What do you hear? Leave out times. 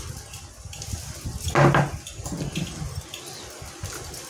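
Handling noise of brush work with liquid cement on a cloth flower.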